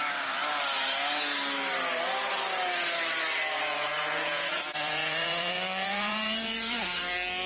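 Small racing motorcycle engines running at high revs, their pitch rising and falling as the bikes accelerate, shift and slow for corners. About three-quarters of the way through, one climbs in pitch and then drops sharply as it passes.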